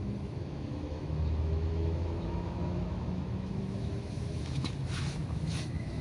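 A low, steady motor-vehicle engine hum whose pitch shifts slightly. Two sharp clicks fall a little after the middle.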